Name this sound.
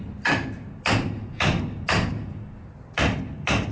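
hammer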